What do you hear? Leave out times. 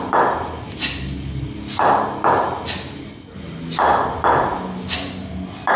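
Two cast-iron kettlebells clinking against each other in repeated double-kettlebell reps.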